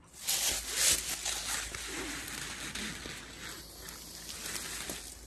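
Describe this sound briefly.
Dry grass and a dried velvetleaf seed head rustling and crackling as a hand handles them.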